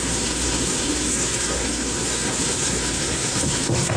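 Strip steaks sizzling steadily in hot oil in a skillet, with a few sharp knocks near the end as the steaks are moved in the pan.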